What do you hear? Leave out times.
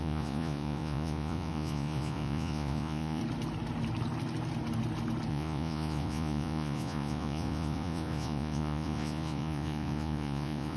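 A pan of chicken afritada in tomato sauce simmering on the stove, with small bubbling pops over a steady low hum.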